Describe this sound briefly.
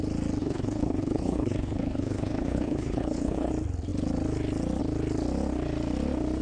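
Yamaha Raptor 700R ATV's single-cylinder four-stroke engine running under way, its pitch rising and falling with the throttle, with a few brief dips where the throttle is let off.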